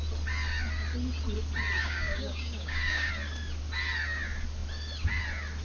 Kemsky District, Republic of Karelia, Russia - Inside and outside the abandoned wood church in Kem
Binaural recordings. I suggest to listen with headphones and to turn up the volume
There's an abandoned church in Kem, Russia, in front of the White Sea, where the movie Ostrov/Island was filmed.
Recordings made with a Tascam DR-05 / from Lorenzo Minneci